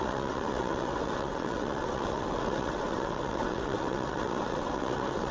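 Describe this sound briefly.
Cessna 172's piston engine and propeller droning steadily, heard inside the cabin on approach to the runway.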